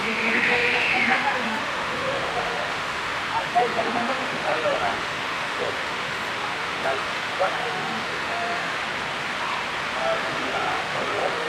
L'Aquila, Fontana delle 99 Canelle - 2017-05-22 08-99 Cannelle
L'Aquila AQ, Italy, 22 May